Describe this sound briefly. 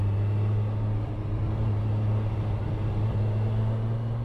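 Kawasaki Ninja 1000's inline-four engine running at a steady speed while riding, with road and wind noise.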